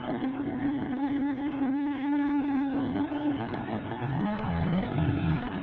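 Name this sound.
electric guitar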